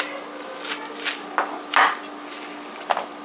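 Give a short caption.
Kitchen knife cutting squash on a wooden cutting board: scattered knocks of the blade and pieces on the board.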